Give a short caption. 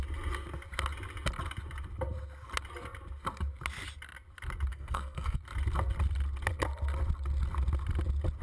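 Steady low rumble of wind and riding noise on a moving camera's microphone along a rough dirt trail.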